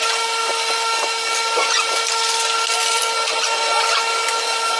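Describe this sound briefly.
Scattered clicks, knocks and rubbing of a large plastic truck-cab sun visor being lifted and fitted into place, over a steady hum.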